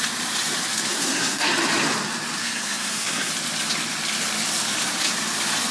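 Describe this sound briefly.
Tractor engine running steadily while mowing through tall grass.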